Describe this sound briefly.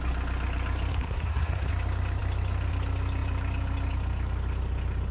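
Bobcat 743B skid steer's diesel engine running steadily at idle, holding an even pitch.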